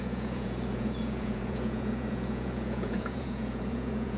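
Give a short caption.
TYM T264 compact tractor's diesel engine running steadily while it powers the rear backhoe digging out a stump.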